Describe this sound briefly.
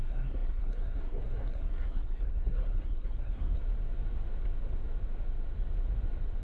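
Jeep driving along an off-road trail: a steady low rumble of engine and tyres, with no change in pace.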